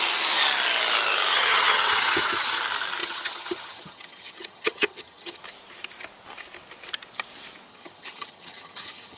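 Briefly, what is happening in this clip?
Jigsaw cutting OSB board, trimming the edges of a round hole cut for a sink.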